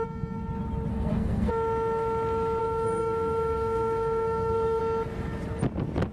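A horn sounding on one steady pitch: it fades briefly, then sounds again for about three and a half seconds and stops about five seconds in. A low engine rumble runs underneath, and the end is rough rustling noise.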